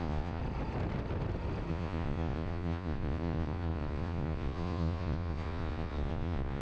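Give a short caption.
Go-kart engine running at speed, heavily buffeted by wind on the microphone.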